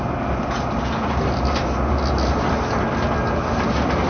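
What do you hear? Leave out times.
Tram running, heard from inside the passenger cabin: a steady low rumble of the wheels on the rails and the running gear, with a few faint clicks.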